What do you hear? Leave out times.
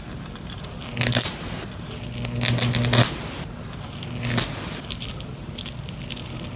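Electric arc of a Jacob's ladder between two copper wires, fed by a homemade high-voltage supply with a MOSFET driver.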